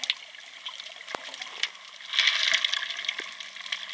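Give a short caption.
Underwater sound through a waterproof compact camera's microphone: a steady watery hiss full of small clicks and crackles.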